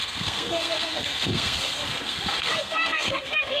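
Children's voices calling and chattering, over the crackling rustle of dry sugarcane leaves being gathered up by hand. The voices are loudest in the second half.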